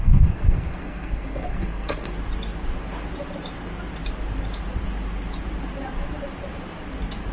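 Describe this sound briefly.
Computer mouse clicking: irregular single sharp clicks, with several dull low thumps.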